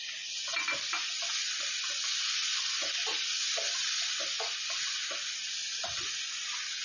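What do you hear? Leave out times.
Chopped tomatoes sizzling in oil in a frying pan with onions and pork.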